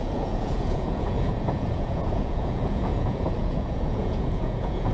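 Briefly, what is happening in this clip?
BNSF coal train rolling past close by: a steady rumble and clickety-clack of the coal gondola cars' wheels over the rail joints.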